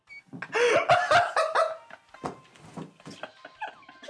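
Men laughing, loudest in a burst about a second in, then tapering into scattered chuckles.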